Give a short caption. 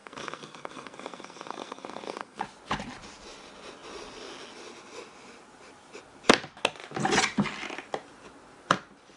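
Hands handling a plastic storage bin and its lid, with many sharp clicks and knocks and stretches of scraping.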